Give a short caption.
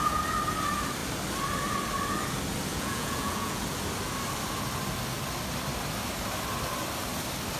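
Steady rush of a waterfall pouring into a pond.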